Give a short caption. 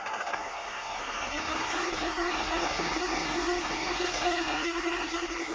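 Wood lathe spinning at about 1800 rpm while a turning tool cuts a small square cocobolo duck-call blank on a pin chuck down to round.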